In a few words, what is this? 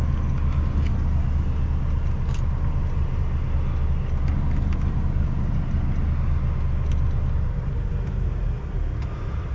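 truck engine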